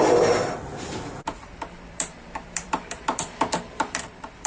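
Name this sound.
spoon and glass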